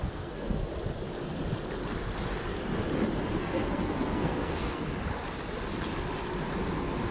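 Wind buffeting the microphone over the wash of surf, a steady rushing noise with no clear separate events.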